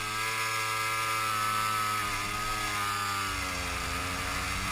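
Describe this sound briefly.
Go-kart engine heard from on board. It rises in pitch as the kart accelerates and falls as it slows, several times over.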